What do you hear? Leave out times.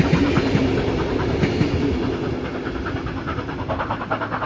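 Heritage train passenger carriages rolling past close by, their wheels clattering steadily on the rails.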